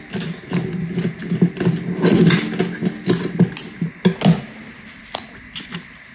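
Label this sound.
handling noise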